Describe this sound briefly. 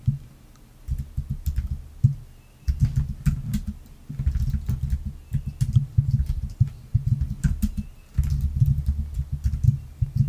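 Rapid typing on a computer keyboard close to the microphone: runs of keystroke clicks in bursts, broken by short pauses.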